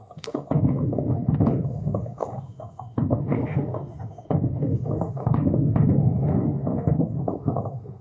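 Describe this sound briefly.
Distant aerial firework shells bursting in quick succession: a dense run of dull booms and crackles, with a few brief lulls between volleys.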